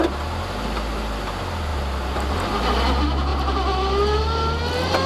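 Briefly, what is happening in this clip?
The engine and drivetrain of an Oreion Reeper Apex Sport UTV (1100cc) running while it pushes snow with a 6 ft blade.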